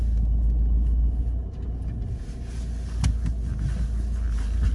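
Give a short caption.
Steady low rumble and hum of road traffic, with irregular light scuffs and taps over it.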